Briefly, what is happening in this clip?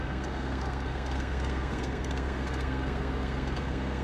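Agni X01 electric racing motorcycle passing close at speed.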